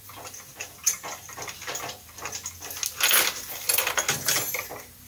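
Light handling noises as a wire is pushed and pulled through a metal chandelier arm clamped in a vise: scattered small clicks and rustles, with one sharper knock about three seconds in.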